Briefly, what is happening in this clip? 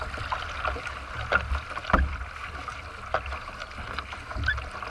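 Racing kayak under way, heard from its front deck.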